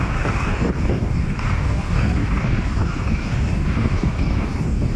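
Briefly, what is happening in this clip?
Wind rushing over the microphone of a mountain bike descending at speed, with the tyres crunching over loose gravel and dirt and the bike rattling over the bumps in a steady stream of small knocks.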